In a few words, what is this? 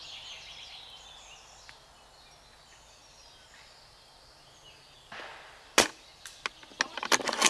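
airsoft rifle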